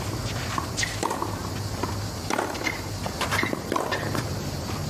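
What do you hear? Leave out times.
Tennis ball struck back and forth in a long rally on a clay court: a serve.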